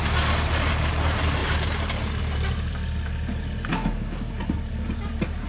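Terex mini excavator's diesel engine running steadily as the machine works a bucket of dirt, with a rushing noise in the first half that fades about two and a half seconds in. A few short sharp knocks come in the second half.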